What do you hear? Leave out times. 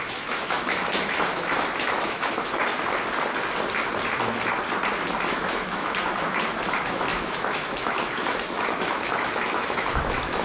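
A small audience of a few dozen people applauding.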